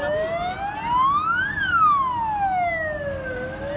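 Emergency vehicle siren sounding a slow wail: its pitch rises for nearly two seconds, falls back over the next two, and starts to rise again near the end. A low, steady rumble lies beneath it.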